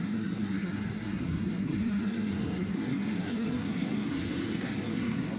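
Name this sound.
dirt bike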